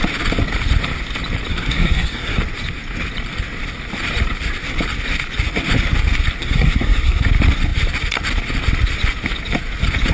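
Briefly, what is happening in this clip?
Mountain bike descending a rough dirt and rock trail at speed: uneven rumble of the tyres and wind on the rider's camera, broken by frequent sharp knocks and rattles as the bike hits rocks and roots.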